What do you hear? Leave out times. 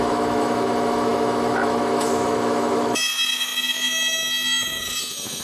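A steady electrical hum.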